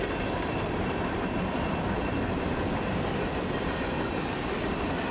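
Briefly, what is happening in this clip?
Freight train of covered hopper and tank cars rolling steadily past at a grade crossing: loud, continuous wheel-on-rail rumble and rattle of the passing cars.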